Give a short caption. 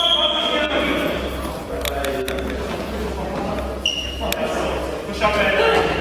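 Futsal game in a sports hall: players' voices calling across the court, with the ball being kicked and bouncing on the wooden floor, all echoing in the large hall.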